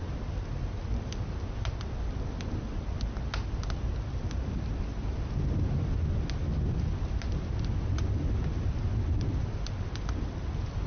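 Storm-and-fireside ambience: a steady hiss of rain under low rumbling thunder that swells about halfway through, with scattered sharp pops of a crackling wood fire.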